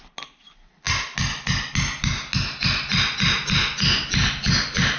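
Hammer striking a metal rod held in the end of a torch-heated pipe, driving the pipe out of a concrete wall. After a pause of about a second, rapid steady blows, about three a second.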